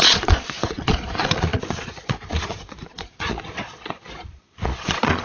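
Cardboard box being handled and turned over close to the microphone: irregular rustling and scraping with sharp knocks, loudest at the start and again near the end.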